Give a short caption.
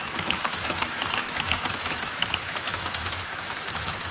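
HO-scale model trains rolling across a model truss bridge on KATO Unitrack: a steady rushing of small wheels with fast, dense clicking over the rail joints.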